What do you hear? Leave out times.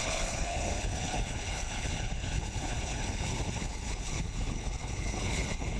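Zipline trolley pulleys running along a steel cable.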